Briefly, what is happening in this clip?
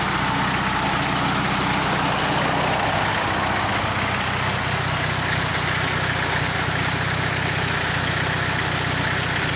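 Nissan 240SX's turbocharged KA24 four-cylinder idling steadily, with the rattling engine noise that its owner says the car is still making.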